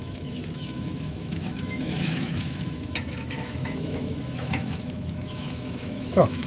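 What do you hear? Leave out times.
Steak sizzling as it sears over flaring flames on a Big Green Egg kamado grill's grate, with a few light clicks of tongs.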